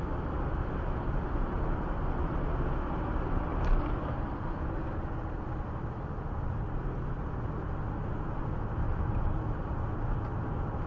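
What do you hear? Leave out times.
Steady road noise of a car driving at freeway speed, heard from inside the cabin through a dashcam microphone: a low rumble of tyres and engine with hiss on top.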